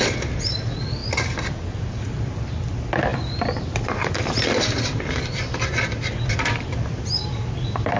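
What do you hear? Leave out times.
A ladle scooping boiled duck eggs out of an aluminium pot and moving them into a plastic basin of water.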